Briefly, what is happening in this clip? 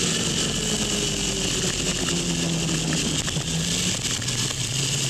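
Motorcycle engine under way, its pitch rising and falling again and again as the rider accelerates and eases off through a run of corners, over a steady rush of wind and road noise.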